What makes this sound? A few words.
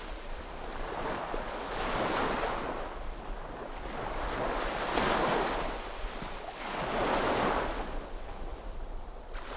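ocean waves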